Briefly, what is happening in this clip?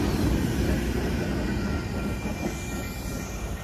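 MBTA wash train rolling past: steel wheels running over the rails and the rear locomotive's diesel engine, fading steadily as the train moves away.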